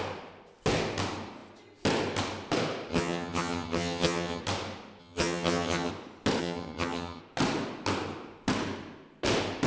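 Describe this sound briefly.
Sticks striking stacked car tyres over and over.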